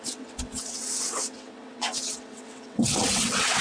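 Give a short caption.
Plastic wrapping and cardboard packaging rustling as they are handled, in three short bursts, with scattered taps and clicks in between.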